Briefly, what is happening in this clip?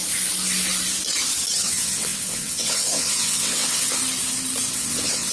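Metal spatula stirring and scraping a thick taro and fish-head mash in a karahi over a wood fire: a steady sizzle with sharp clicks and scrapes of the spatula against the pan.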